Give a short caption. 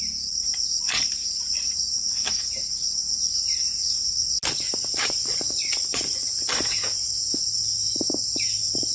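Steady high-pitched insect chorus, typical of crickets, with scattered sharp clicks and knocks over it, a few of them louder.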